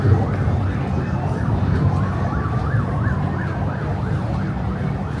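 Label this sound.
siren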